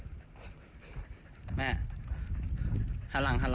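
Low rumbling noise on a phone microphone, with a voice calling out briefly about two seconds in and again, louder and longer, near the end.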